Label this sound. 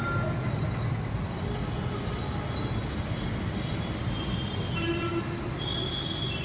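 street noise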